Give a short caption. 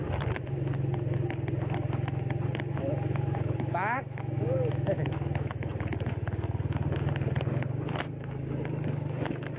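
Yamaha Vega underbone motorcycle's single-cylinder four-stroke engine running steadily while carrying a load along a rough dirt track, with many small knocks and rattles from the bumps.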